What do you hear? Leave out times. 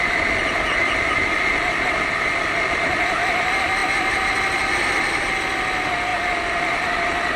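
Onboard sound of an RC monster truck driving on a dirt road: a steady whine from its motor and gears that rises and falls gently with speed, over a hiss from the tyres on gravel.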